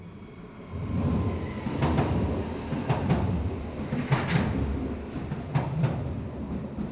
Am Bahnhof Essen Borbeck. Der Klang von Schritten auf der Treppe zum Bahnsteig. Ein Zug kommt an - ein Mädchen singt, Stimmen und Schritte.
At the station Essen Borbeck. The sound of steps at the stairways to the platform. A train arrives - a girlcomes singing, steps and voices.
Projekt - Stadtklang//: Hörorte - topographic field recordings and social ambiences